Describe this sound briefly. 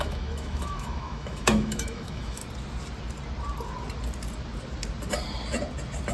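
Scattered light clicks and taps as the headlight's bulb-holder plug and wiring are handled inside the metal headlight shell.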